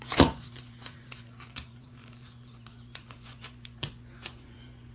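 Clicks and taps of a lipstick and its small cardboard box being handled on a table: one sharp knock about half a second in, then a few faint clicks, over a steady low hum.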